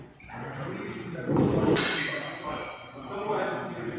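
Steel longsword training blades clash once about halfway through, a sharp strike that rings on briefly.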